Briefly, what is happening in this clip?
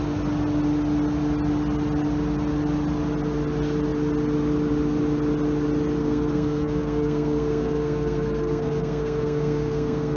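Paint booth ventilation fan running: a steady hum with two constant tones over a low rumble.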